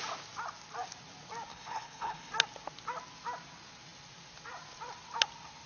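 Hunting hounds baying on a hare's trail, heard faintly as a quick, irregular series of short yelping calls. There is a sharp click about two and a half seconds in and another near the end.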